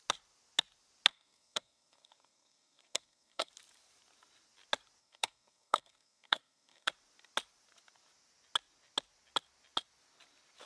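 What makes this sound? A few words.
hatchet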